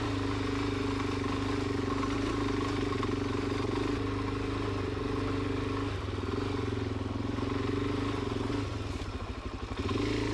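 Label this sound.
motorcycle engine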